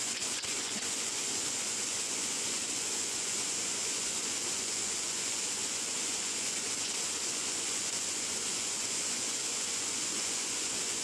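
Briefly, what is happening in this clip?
Small waterfall pouring into a shallow pool: a loud, steady rush of falling water.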